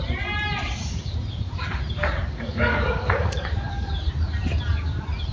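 Chickens clucking and calling in short bursts, with scattered high chirps.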